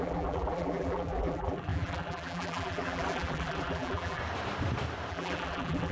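Passenger train running, heard from inside the coach: a steady rumble with the clatter of wheels over the rails and scattered clicks.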